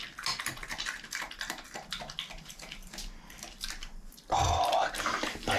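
European badger chewing food off a tiled floor: a quick run of small, crisp crunches and smacks. About four and a half seconds in, a louder rustling noise comes in over them.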